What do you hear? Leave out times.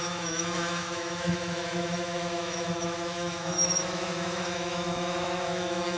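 DJI Phantom 4 quadcopter in flight, its propellers giving a steady, even-pitched buzz.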